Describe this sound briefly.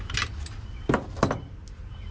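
Scattered metallic clicks and knocks as the lug hardware and screws of a main circuit breaker are handled and fitted.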